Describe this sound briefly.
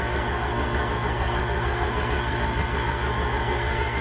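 Steady mechanical hum, with a few faint clicks.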